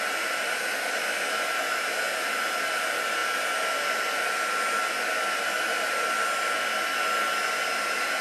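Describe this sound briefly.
Handheld craft heat tool blowing hot air to dry wet ink on card: a steady rush of air with a constant high whine from its fan motor.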